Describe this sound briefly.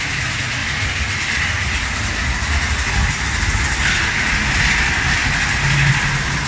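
Lego 12-volt model train running on plastic track.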